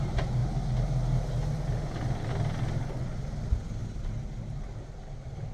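Bayliner 3288 motor cruiser's twin inboard engines idling steadily, heard from inside the cabin, with one low thump a little past the middle.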